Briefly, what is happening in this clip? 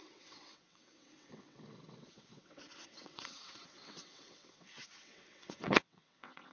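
A pug breathing and snuffling as it lies in its bed, with two spells of rustling.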